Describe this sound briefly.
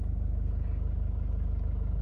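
Safari vehicle's engine running with a steady low hum, heard from inside the cabin.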